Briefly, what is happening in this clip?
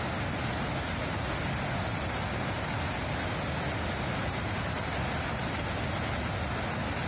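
River water pouring over a low weir and churning into whitewater below: a steady, even rush.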